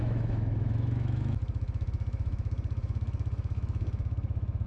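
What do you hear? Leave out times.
ATV engine running steadily as it is driven slowly over a dirt pasture lane.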